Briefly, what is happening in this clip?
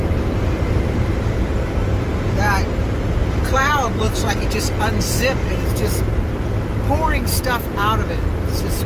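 Steady low road and wind rumble of a car driving with its windows down.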